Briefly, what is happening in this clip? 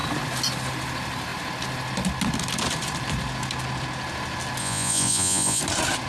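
Diesel engine of a Freightliner M2106 rear-loader garbage truck with a Heil Durapack 5000 body running with a steady hum.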